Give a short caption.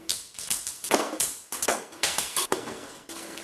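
Cardboard box being ripped apart by hand: a long run of irregular tearing and crunching crackles.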